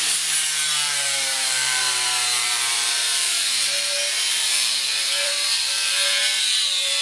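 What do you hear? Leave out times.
Angle grinder running with a disc cut from cardboard, its spinning edge rubbing into a wooden bar and cutting by friction.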